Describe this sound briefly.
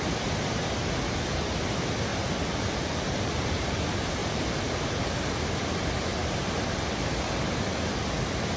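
Rhine Falls, a large river waterfall, rushing: a loud, steady wash of churning white water.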